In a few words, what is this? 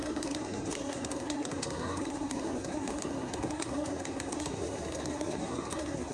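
forging hammer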